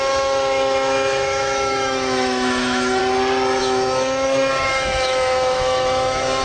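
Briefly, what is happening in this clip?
Motor and propeller of a depron-foam radio-controlled model plane droning steadily in flight.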